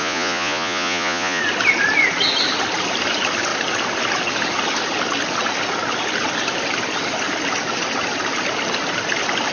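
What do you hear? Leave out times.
Steady rush of flowing water like a stream.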